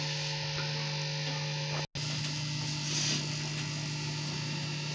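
Steady low electrical hum with an even hiss over it, cut off for an instant about one and a half seconds in.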